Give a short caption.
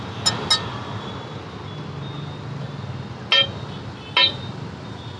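Metal spatula striking a large flat metal griddle (tawa) while an aloo tikki is pressed and broken up.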